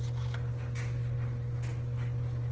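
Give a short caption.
A steady low hum, with a few faint light clicks as the plastic slider of a magnetic dishwasher clean/dirty indicator is pushed along its track.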